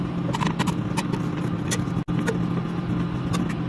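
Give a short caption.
A screwdriver unscrewing the mounting screws of a CPU tower cooler's bracket: scattered small metallic clicks and ticks over a faint steady low hum.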